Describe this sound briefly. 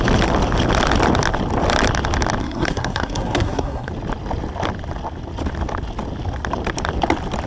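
A mountain bike ridden along a dirt singletrack trail: wind buffeting the microphone and the rush of the tyres on dirt, with frequent rattles and knocks from the bike over rough ground.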